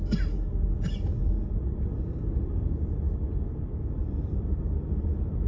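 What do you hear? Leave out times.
Steady low rumble of a car driving on a paved road, heard from inside the cabin: engine and tyre noise.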